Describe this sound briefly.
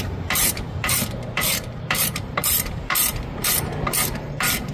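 Hand ratchet wrench clicking as a 14 mm rear brake caliper bracket bolt is backed out.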